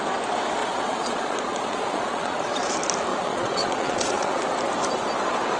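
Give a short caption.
G-scale model passenger train running along its track: a steady rolling rumble of the wheels on the rails as the cars pass.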